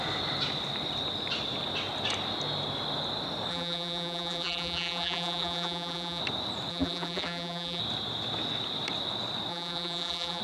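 Crickets singing in one steady high trill, with a few short chirps about halfway through and several single sharp clicks in the second half.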